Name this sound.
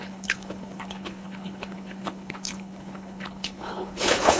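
eating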